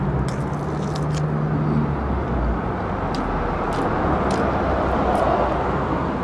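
A person chewing a mouthful of barbecued chicken, with scattered wet mouth clicks, over steady outdoor background noise.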